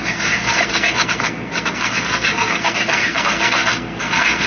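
Wire whisk scraped back and forth against a fine metal mesh sieve, rubbing thick pastry cream through the mesh to strain it smooth.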